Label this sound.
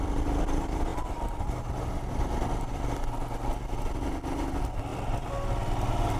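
motorcycle engine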